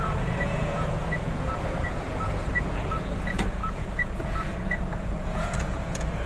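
Mitsubishi Xpander Cross's in-car warning chime beeping steadily, alternating a higher and a lower tone about every 0.7 seconds, with one sharp click about three and a half seconds in.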